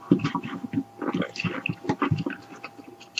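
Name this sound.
latex mask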